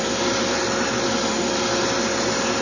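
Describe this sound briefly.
Spray booth extraction fan running with a steady hum and rush of air, while an airbrush sprays paint in short bursts.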